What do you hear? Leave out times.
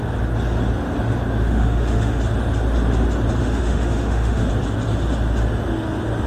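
Toei 10-300 series electric train running on the rails, heard from inside the front car: a steady low rumble of wheels and running gear.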